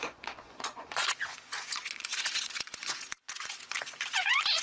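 Cardboard and plastic toy packaging crinkling, crackling and tearing in irregular snaps as a toy blaster is pulled free of its box, with a brief high squeak near the end.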